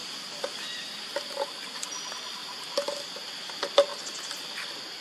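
Steady high-pitched insect drone, with scattered soft clicks and taps over it, the loudest about three and a half seconds in.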